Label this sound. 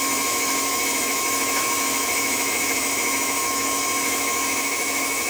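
electric motor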